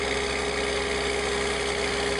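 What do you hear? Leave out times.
Dvořák PB400 tractor's diesel engine running steadily under load as it pulls a plough through the field, growing steadily louder as it draws nearer.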